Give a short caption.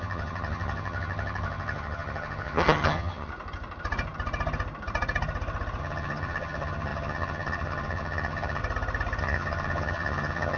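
Swaraj 735 FE tractor's three-cylinder diesel engine running under heavy load as it strains to pull a sand-laden trolley, rear wheels dug into sand and front end lifting.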